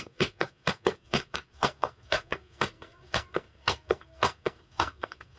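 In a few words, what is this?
dough slapping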